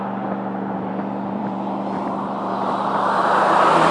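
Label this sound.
car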